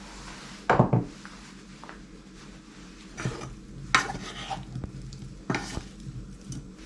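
A wooden spatula stirring diced potatoes in a nonstick saucepan, scraping and knocking against the pan in a few strokes over the second half. A sharp knock about a second in is the loudest sound.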